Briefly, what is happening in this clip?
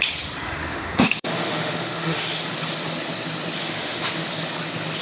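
Sharp clicks from a hand-squeezed caulking gun's trigger and plunger rod as seam sealer is pushed out along body seams: a couple early.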